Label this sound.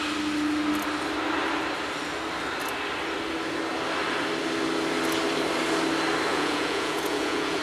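diesel locomotive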